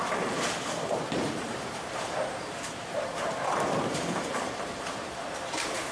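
Bowling alley noise: bowling balls rumbling down the lanes and pins clattering, with a few sharp clacks, one about half a second in and one near the end.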